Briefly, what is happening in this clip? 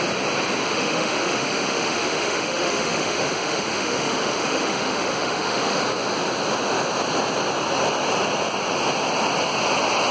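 Unchalli Falls, a tall waterfall in full flow, giving a steady, loud rush of falling water.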